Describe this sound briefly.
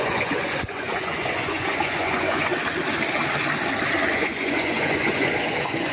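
Shallow rocky stream running steadily, water rushing and splashing over rocks and a small cascade.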